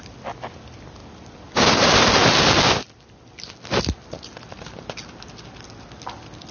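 A small dog chewing a sugar snap pea, with small crunches and clicks scattered through. About a second in, a loud rush of noise lasts a little over a second.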